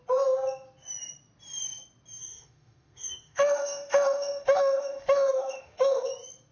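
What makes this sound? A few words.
dog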